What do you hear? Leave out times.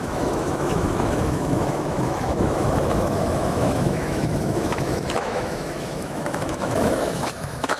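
Skateboard on concrete and pavement.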